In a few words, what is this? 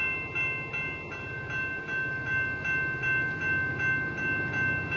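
crossing bell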